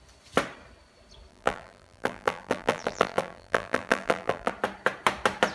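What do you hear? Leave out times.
A hand knocking on an AOC LCD monitor: a few separate knocks.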